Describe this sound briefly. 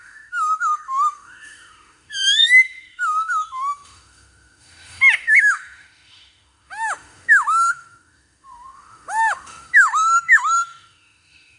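Black-throated laughingthrush singing.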